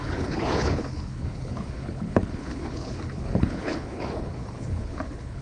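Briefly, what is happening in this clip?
Wind buffeting the microphone and water rushing along the hull of a small sailboat running under spinnaker, with scattered sharp knocks and clicks on deck.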